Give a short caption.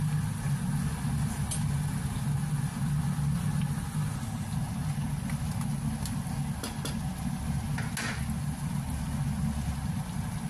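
Blue crabs, squash and chilies simmering in coconut milk in a wok on the stove, bubbling over a steady low hum, with a few light clicks.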